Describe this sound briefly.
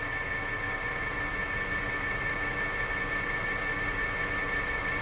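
Metal lathe running with a steady whine, its spindle turning a WH1C turbo part while a boring bar machines the bore in stepped passes.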